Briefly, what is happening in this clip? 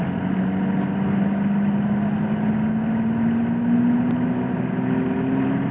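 Turbocharged 300-cubic-inch straight-six of a 1970 Ford F-500 truck running hard under load as it pulls a weight sled.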